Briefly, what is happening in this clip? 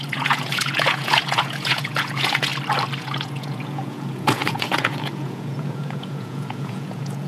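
Shallow muddy water sloshing and splashing as hands grab a large plecostomus catfish, in two longer bouts. A few sharp knocks.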